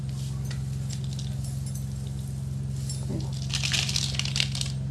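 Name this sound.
rice seeds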